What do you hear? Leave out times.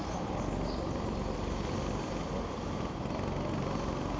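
Go-kart engine running hard, heard from on board, its pitch rising and falling as the throttle opens and closes through the corners.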